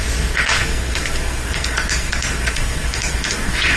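Buttons of a TI-84 Plus graphing calculator being pressed as a division is keyed in: a run of faint, light, irregularly spaced clicks.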